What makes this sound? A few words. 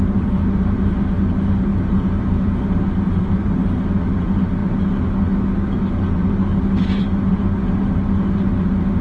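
crane engine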